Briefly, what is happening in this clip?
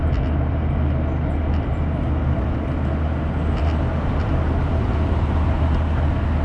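Steady low rumble and hum of riding along a paved path, heard from a camera on the moving rider, with scattered small clicks from bumps in the pavement.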